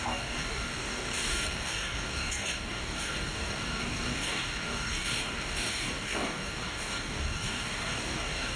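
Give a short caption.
Woodmaster WM-S260 high-speed defect-trimming cut-off saw line running.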